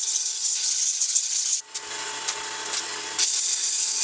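Sandpaper rubbing against a thin wooden wand spinning on a wood lathe: a steady sanding hiss over the lathe's steady whine. There is a brief break in the rubbing about two seconds in.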